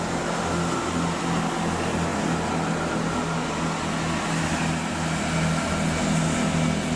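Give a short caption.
Class 166 diesel multiple units running through the station, their underfloor diesel engines giving a loud, steady throb with a low engine note throughout.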